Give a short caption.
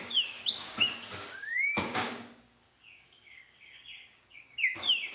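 Green-winged saltator (trinca-ferro) singing loud, clear whistled phrases, each note sliding up or down.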